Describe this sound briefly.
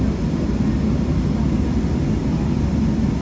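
Steady low hum inside the cabin of a Boeing 737-700 standing at the gate, with no change in pitch or level.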